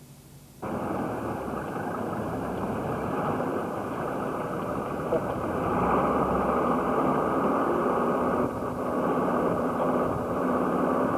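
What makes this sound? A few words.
vehicle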